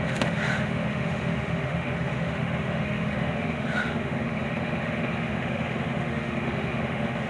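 Car engine idling, a steady low hum heard inside the car's cabin.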